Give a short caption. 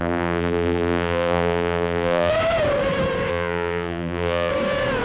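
Eachine Tyro 129 FPV quadcopter's brushless motors whining, the pitch rising and falling with the throttle.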